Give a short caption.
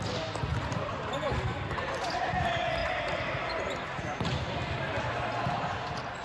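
Indoor volleyball play: many sharp smacks of volleyballs being hit and bouncing on the court, mixed with players' voices calling out, over a steady low hum in a large hall.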